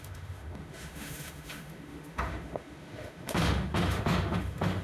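Pieces of marinated pork dropped into a rice cooker's inner pot: a run of four or five dull thuds, the loudest about three and a half seconds in, after a couple of softer sounds.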